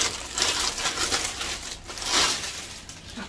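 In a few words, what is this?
plastic bag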